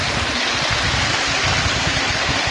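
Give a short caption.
Small stream splashing and rushing steadily down rock ledges in little cascades.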